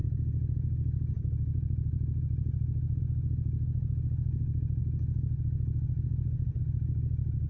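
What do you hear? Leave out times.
Yamaha MT-07's 689 cc parallel-twin engine idling steadily at a standstill.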